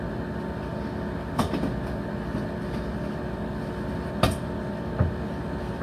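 A steady machine hum, with four short knocks; the loudest comes a little after four and a half seconds in.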